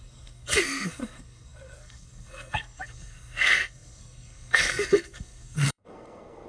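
Chimpanzee making loud breathy huffs, three of them at about a half, three and a half and four and a half seconds in, with a few short pitched sounds between. About five and a half seconds in it cuts off suddenly to faint steady background noise.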